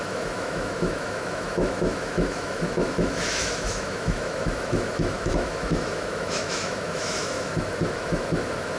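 Soft, irregular low thumps, a dozen or so clustered in the middle, with two brief rustles, over a steady low hum.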